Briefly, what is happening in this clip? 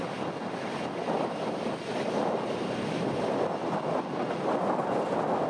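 CAC Sabre's Rolls-Royce Avon turbojet running at low taxi power.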